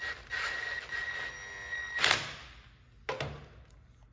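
Cordless impact wrench running a ring gear bolt down on a differential carrier, its motor whining steadily for about two seconds, then a short, very loud sharp burst as the bolt seats. About a second later comes one sharp knock.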